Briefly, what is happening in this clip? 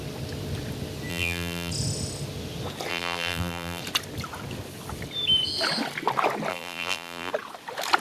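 Water lapping and splashing around a small paddle craft, with scattered small knocks and a few short high chirps.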